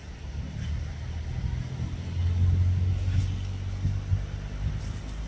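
A motor vehicle engine running nearby as a low rumble. It grows louder about two seconds in and eases off after about four seconds, as if passing.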